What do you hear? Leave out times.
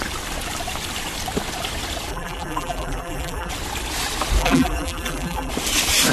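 Thin stream of water trickling steadily from a rock seep.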